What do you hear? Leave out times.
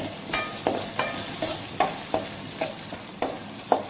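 Whole baby brinjals frying in sesame oil in a metal kadai, a steady sizzle, with a steel spoon scraping and clinking against the pan as they are stirred.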